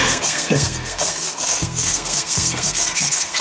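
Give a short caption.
Metal hard drive rubbed back and forth across an MDF board in quick repeated strokes, over the low hum of a microwave-oven-transformer electromagnet switched on beneath the board.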